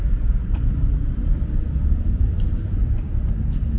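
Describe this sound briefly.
Wind buffeting the microphone, a steady low rumble that wavers in strength.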